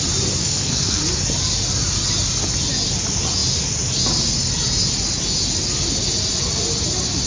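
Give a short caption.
Insects chirping in a faint, regular pulse over a steady low background rumble.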